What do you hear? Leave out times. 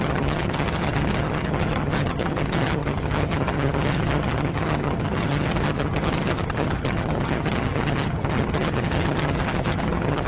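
Loud, steady wind buffeting the phone's microphone, mixed with the road noise of a vehicle driving at speed through a road tunnel.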